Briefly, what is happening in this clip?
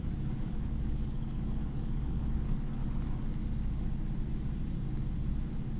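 A steady, loud low rumble with a faint hum running through it.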